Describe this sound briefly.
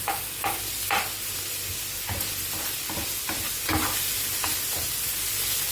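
Chopped onion and tomato sizzling in oil on a tawa while a wooden spatula stirs and scrapes them, being sautéed until soft.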